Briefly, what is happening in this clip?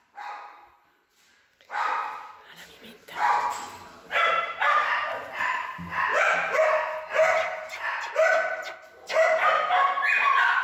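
A dog making a long run of short whining, yowling calls, each rising into a held note.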